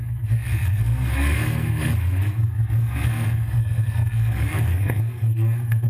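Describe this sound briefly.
Engine of a 1997 Honda Accord demolition derby car, heard from inside the cabin: running loud and revving up and back down several times.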